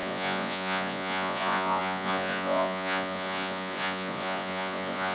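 Coarsely ground raw peanuts and onions sizzling in a nonstick frying pan while a long-handled spoon stirs and scrapes them as they roast. A few sharp clicks of the spoon against the pan, the loudest about a second in.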